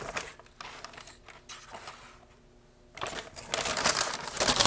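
Crinkling and rustling of a McDonald's paper takeout bag being handled, in short bursts, then louder and denser rustling in the last two seconds.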